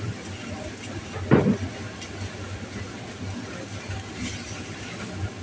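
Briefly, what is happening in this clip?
Stir-fry cooking in a stainless steel wok on a gas stove.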